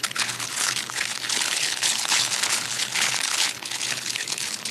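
Thin plastic packaging crinkling and rustling as hands pull a plastic mailer bag open, a continuous run of small crackles.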